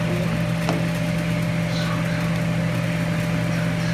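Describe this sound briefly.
Steady low hum of a kitchen appliance motor or fan, with a faint clink or two of a ladle against the pot.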